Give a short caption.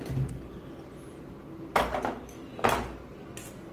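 A steel spoon and stainless steel plates and bowls clinking and knocking as food is spooned from plate to bowl. There are a few scattered knocks.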